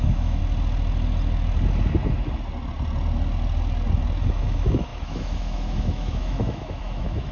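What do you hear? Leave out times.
Cummins ISM 400 turbo-diesel of a Western Star 4866S crane truck idling steadily.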